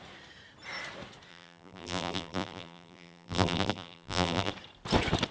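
A trampoline being bounced on repeatedly. It starts quiet and builds from about two seconds in to a loud thump roughly every 0.8 s as the jumper gains height.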